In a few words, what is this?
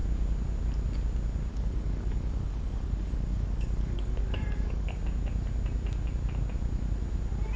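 cat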